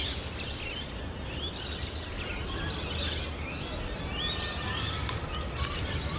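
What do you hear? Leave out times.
Many small birds chirping continuously in a dense, repeating chorus of high, short calls over a low steady hum.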